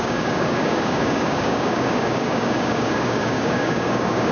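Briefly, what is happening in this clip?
A stationary N700 series Shinkansen standing at the platform, its on-board equipment running with a steady, even rush of noise.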